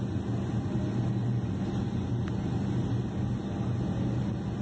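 Boeing 757 jet engines idling, heard from inside the cabin over the wing: a steady low drone with a hum and a haze of cabin air noise.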